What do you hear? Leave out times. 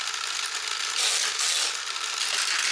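Battery-powered Plarail toy train's motor and gears whirring steadily at one pitch, with short bursts of plastic clacking and rattling several times from the cargo terminal toy's levers and mechanism.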